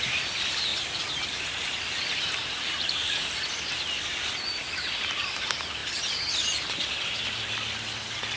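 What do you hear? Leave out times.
A large flock of birds gathered before migration, many calling at once in a dense, continuous chirping chorus.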